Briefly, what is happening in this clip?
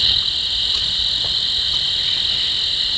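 Night chorus of crickets, a steady high-pitched trilling that never lets up.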